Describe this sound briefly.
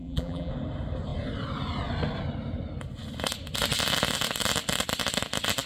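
A small ground firework crackles.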